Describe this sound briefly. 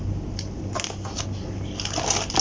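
Clear plastic bags of action-camera mounts crinkling in irregular bursts as they are handled, with an occasional sharp click.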